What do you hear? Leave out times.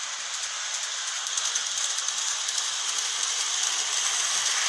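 Garden-railway model steam locomotive and its carriages running on metal track.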